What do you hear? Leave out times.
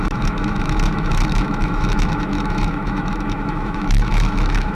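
Steady, loud rumbling noise of riding a road bicycle on asphalt, picked up by a bike-mounted action camera, with the rush of air over the microphone.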